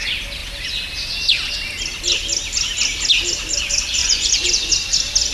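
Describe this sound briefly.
Many small birds chirping and twittering in quick trills.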